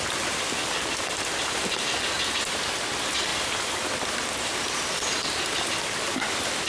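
Steady rain falling, with an occasional sharp tick of a drop striking.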